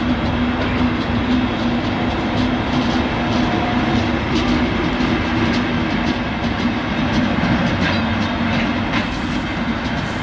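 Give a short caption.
Diesel shunting locomotive running along the track, a steady engine drone with occasional clicks from its wheels over the rail.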